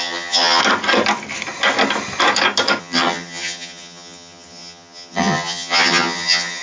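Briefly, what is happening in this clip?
Metal clicking and rattling in short bursts as the supply-line nut at a chrome angle-stop valve under a toilet is worked loose, disconnecting the toilet's water supply. The bursts come about a dozen times, with quieter ticking between.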